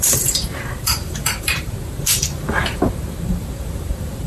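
A string of light clicks and taps from a glass perfume bottle and its cap being handled. The first click is the loudest, followed by several fainter ones over the next few seconds.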